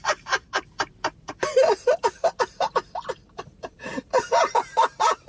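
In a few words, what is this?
laughter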